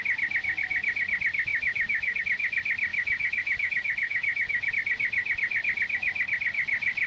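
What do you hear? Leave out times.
European greenfinch singing one long, very rapid trill held at the same pitch.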